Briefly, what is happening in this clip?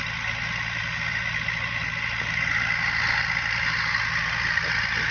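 Massey Ferguson tractor engine running steadily as it pulls a Gallignani round baler along a hay windrow, picking up hay.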